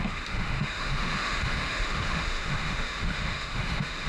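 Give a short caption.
Ocean surf washing and foaming over shoreline rocks, a steady rushing, with wind buffeting the microphone in low gusts.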